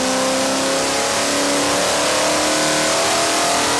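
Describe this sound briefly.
396ci big-block Chevrolet marine engine pulling under load on an engine dyno, exhausting through IMCO Power Flow marine exhaust manifolds, its pitch climbing steadily as it sweeps up through the revs.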